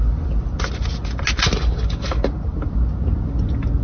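Sharp clicks and crinkles of a thin plastic water bottle being handled and its screw cap twisted off, the loudest pair about one and a half seconds in.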